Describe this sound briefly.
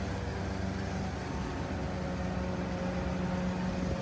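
Sherp ATV's diesel engine running steadily as the vehicle drives through shallow marsh water.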